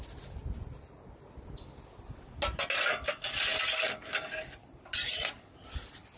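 Perforated stainless-steel ash drawer of a Kamado Joe grill sliding back into its slot under the firebox, metal scraping and clattering on metal for about a second and a half, then a sharp clack as it shuts about five seconds in.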